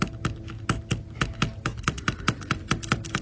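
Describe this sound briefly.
Ballpoint pen tip scoring short lines into metal foil tape on a hard board.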